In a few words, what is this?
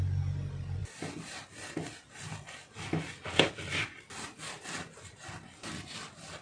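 bread knife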